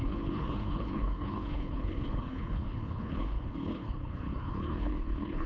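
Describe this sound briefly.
Dirt bike engine running hard at race speed, heard from a camera on the bike, with noise rushing in underneath.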